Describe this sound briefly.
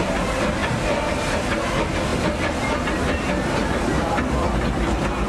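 C.K. Holliday 4-4-0 steam locomotive running, heard from its cab: a steady mix of steam hiss and wheel-on-rail clatter.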